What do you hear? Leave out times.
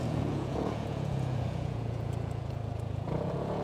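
Yamaha motor scooter's engine running at low speed under the rider, rising and easing with the throttle.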